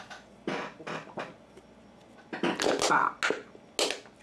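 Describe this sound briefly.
Aluminium Five Alive drink can being handled and squeezed close to the microphone.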